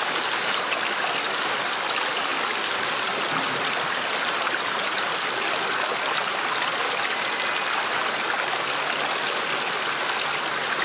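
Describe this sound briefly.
Creek water running in a steady rush, with no pauses or changes.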